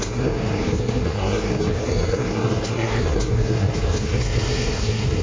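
Dalian DL3000 tram running at steady speed on street track: a low rumble of wheels on rails and a steady hum from its nose-suspended (tsurikake) traction motors, with a few faint clicks around the middle.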